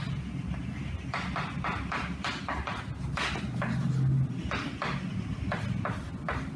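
Chalk writing on a blackboard: a quick, irregular string of short taps and scratches, about three a second, as the chalk strikes and drags across the slate.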